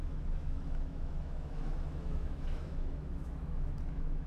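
A steady low mechanical hum with a faint hiss above it, and a couple of faint clicks in the second half.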